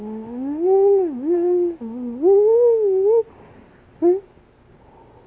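A child humming a wandering tune with her mouth closed, the pitch gliding smoothly up and down for about three and a half seconds. One short hum follows about a second later.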